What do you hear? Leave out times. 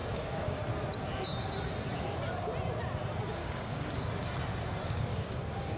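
Steady din of a large hall full of volleyball play: balls being hit and bouncing on the courts, under a steady babble of voices from players and spectators.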